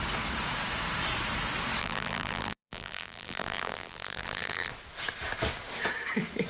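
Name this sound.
puppy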